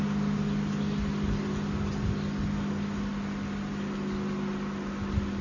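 A steady low hum over a faint even hiss, with a soft low thump near the end.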